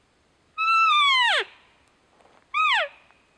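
Hand-held elk call blown twice to imitate an elk: a long call that holds its pitch and then drops steeply, followed about a second later by a short call that rises briefly and falls.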